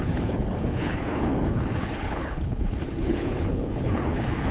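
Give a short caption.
Wind rushing over the microphone on a descent down a snow run.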